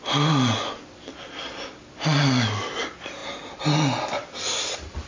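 A man's pained, voiced gasping exhalations, three strong 'haah' breaths, each falling in pitch, with breathy panting between them, from the burning heat of a super-hot chili chip in his mouth.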